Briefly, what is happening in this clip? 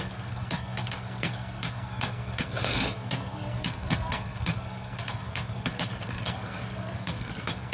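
Two Beyblade Burst tops, Cyclops C4 and Nightmare Luinor, launched into a plastic stadium: a loud whirring rush as they go in.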